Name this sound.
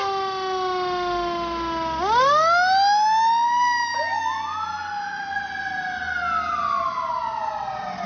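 fire truck siren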